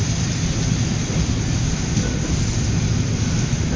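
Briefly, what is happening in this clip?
Freight train of sliding-wall covered wagons rolling past, a steady low rumble of steel wheels on the rails.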